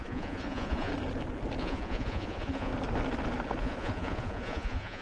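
Wind rushing over the camera microphone on a moving mountain bike, a heavy low rumble with tyre noise and scattered small rattles from the trail, and a faint steady hum beneath; it is loudest about two seconds in and eases toward the end.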